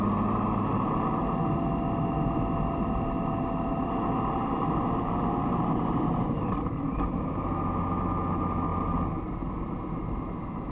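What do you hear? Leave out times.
A vehicle engine running while under way.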